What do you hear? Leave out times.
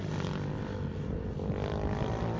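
Small 90–140 cc minibike engines, Symoto TenTen pit bikes, lapping a track. Engine pitch rises and falls repeatedly as the riders accelerate out of corners and shut off into them, sometimes with two bikes heard at once.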